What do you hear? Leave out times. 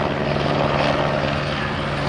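Eurocopter Écureuil-type light helicopter hovering low, turbine and rotors running steadily at a constant pitch.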